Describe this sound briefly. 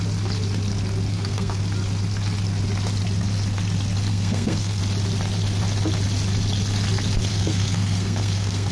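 Marinated parai (trevally) fish shallow-frying in hot oil in a pan.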